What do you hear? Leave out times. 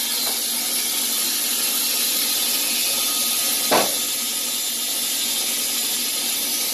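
Wood-Mizer LT15 electric band sawmill cutting through a log: a steady hiss and rasp of the band blade in the wood over the hum of the motor.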